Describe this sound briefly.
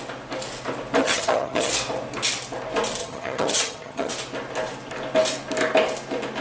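Hand screwdriver driving a sheet-metal screw into the edge of a sheet-metal shelf: a run of irregular metal clicks, scrapes and small knocks as the screw is turned in and the tool is reset on it.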